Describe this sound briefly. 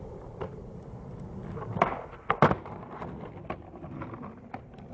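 Skateboard wheels rolling on a hard court surface.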